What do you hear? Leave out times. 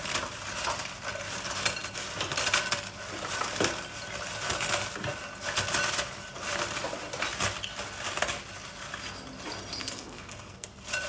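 Kitchen utensils clinking and knocking against dishes as food is prepared.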